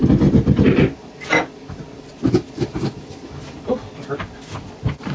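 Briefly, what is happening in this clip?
Handling noise of a metal spoon, a plastic spatula and a plastic jar.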